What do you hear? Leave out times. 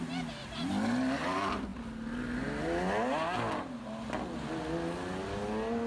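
Sports car engines idling.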